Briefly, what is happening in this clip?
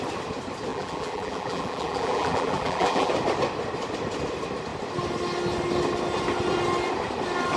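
Two passenger trains running side by side on adjacent tracks, heard from the open door of one coach: wheels clattering over rail joints amid a steady rush of rolling noise and air.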